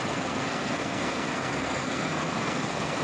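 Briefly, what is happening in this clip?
Diesel engines of road-paving machinery, an asphalt paver and the tipper truck feeding it, running steadily.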